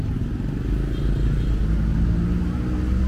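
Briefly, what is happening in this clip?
Street traffic: motorbike and car engines running close by.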